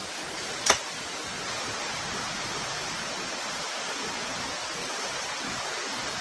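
Steady, even rushing noise with one sharp click about half a second in.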